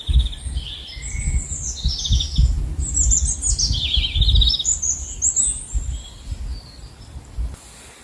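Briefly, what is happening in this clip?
Small songbirds singing repeated short, quickly trilled and twittering phrases, over low bumps and rumble at the microphone.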